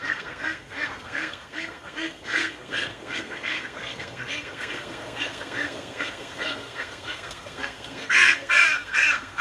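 A flock of domestic laying ducks (itik) quacking continually, several calls a second, with a louder run of quacks about eight seconds in.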